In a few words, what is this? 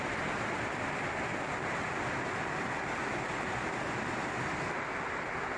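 rain and floodwater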